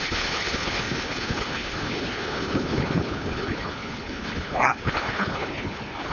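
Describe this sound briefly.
Amateur rocket's first-stage motor firing: a steady, loud rushing hiss.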